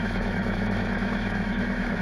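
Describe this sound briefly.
Motorcycle engine running at road speed, with steady wind and road noise.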